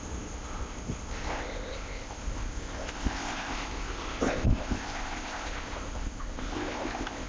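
Steady low wind rumble on the camera microphone, with gentle surf faintly underneath. One sharp thump sounds a little past halfway.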